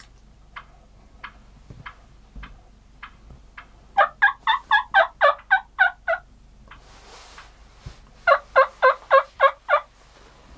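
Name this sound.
turkey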